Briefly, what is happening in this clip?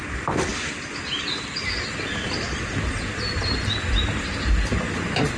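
Birds chirping faintly over quiet outdoor ambience, with a few sharp clicks and knocks.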